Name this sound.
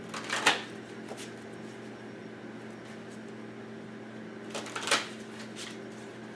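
playing cards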